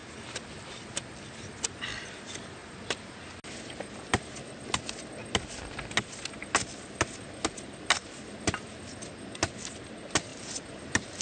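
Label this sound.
knife chopping wood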